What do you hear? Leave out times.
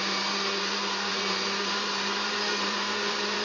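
Countertop electric blender running steadily, whirring its load of apple, banana and milk into a milkshake.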